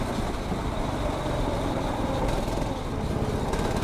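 9 hp kart engine running steadily, a loud continuous drone.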